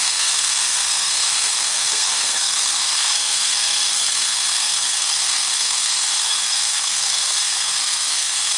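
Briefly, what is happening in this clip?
Bosch turbine (HVLP) paint sprayer running steadily: a loud, even hiss of air and atomised paint from the spray gun, with a faint steady whine underneath.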